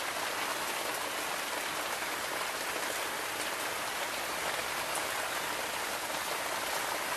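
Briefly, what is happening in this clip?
Heavy rain falling steadily in a thunderstorm.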